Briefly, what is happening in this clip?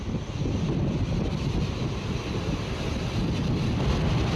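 Sea surf breaking and washing over rocks and sand, with wind buffeting the microphone in a steady low rumble.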